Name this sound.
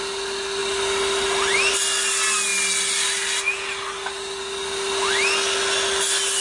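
circular saw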